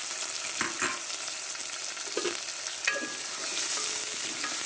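Garlic-ginger paste frying in hot oil with browned onions in a metal pot, sizzling steadily. A spoon stirring it scrapes and knocks against the pot a few times.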